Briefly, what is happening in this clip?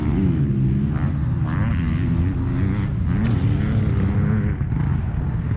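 Several motocross bike engines running on the track, their pitch rising and falling as the riders open and close the throttle.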